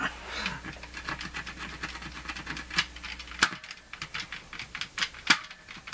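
Fisher System 8700 receiver's front-panel switches being worked, with scattered clicks and crackles and a few loud pops through the speakers, the noise of dirty switch contacts. A low hum cuts off suddenly with a sharp click a little past halfway.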